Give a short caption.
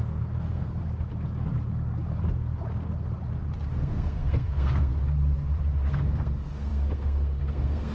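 Small boat's outboard motor running underway, a steady low drone, with wind and water rushing past the hull.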